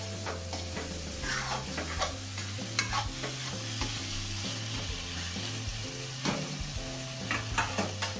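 Chopped tomatoes and masala sizzling as they fry in an aluminium kadhai, with a metal spatula stirring and scraping against the pan in scattered clicks. This is the stage of frying the tomatoes until they break down.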